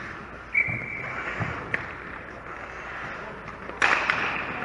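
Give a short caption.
Ice hockey play: skate blades scraping on the ice with scattered clacks of sticks and puck.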